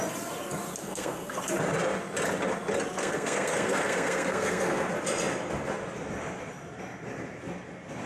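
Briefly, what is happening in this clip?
Crown electric warehouse lift truck on the move.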